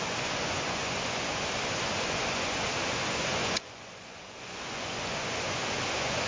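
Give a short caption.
Rushing mountain stream, swollen whitewater pouring over boulders in a steady rush, dipping abruptly in loudness for a moment a few times.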